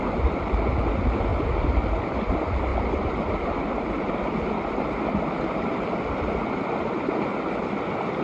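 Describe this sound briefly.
Snowmelt mountain creek flowing steadily over rocks in a shallow riffle, an even rushing babble.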